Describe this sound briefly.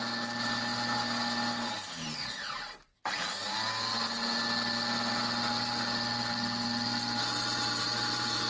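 Angle grinder with a 125 mm disc spinning inside an old enamel pot, shredding spruce twigs into needle meal.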